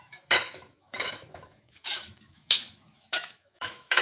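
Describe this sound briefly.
Steel pots, pans and plates being struck and knocked together.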